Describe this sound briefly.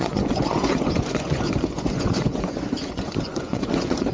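Mountain bike running fast down a rough dirt singletrack: a steady rumble from the tyres on the ground, broken by quick, irregular knocks and rattles from the bike over roots and bumps.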